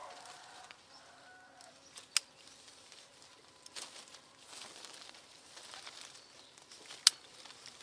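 Scissors snipping through citrus fruit stems, two sharp snips about two and seven seconds in, with leaves and branches rustling in between. A short falling animal call, like a distant bleat, comes at the start.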